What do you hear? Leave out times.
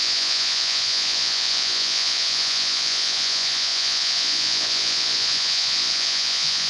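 Several CO2 fire extinguishers discharging at once, a loud, steady hiss of escaping carbon dioxide as the cylinders are emptied.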